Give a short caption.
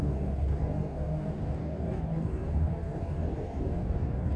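Scania L94UB bus's DSC9 9-litre six-cylinder turbodiesel running steadily under way, a continuous low drone.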